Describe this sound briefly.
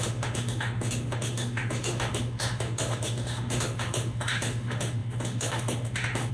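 Tap dancing in patent tap shoes: metal taps striking a hard tiled floor in quick, irregular runs of clicks, unaccompanied.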